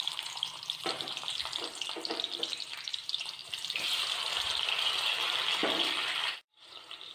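Panch phoron, chopped onion and tomato frying in hot oil in a kadai: a steady sizzle with fine crackling. The sound cuts out briefly about six and a half seconds in and comes back quieter.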